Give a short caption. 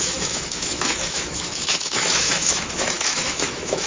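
Packaging being handled and torn open: continuous crinkling and rustling with many small crackles.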